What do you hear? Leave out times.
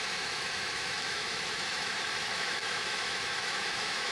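Snowdonia firework display fountain spraying a tall column of silver sparks: a steady rushing hiss that slowly grows louder as the spray builds.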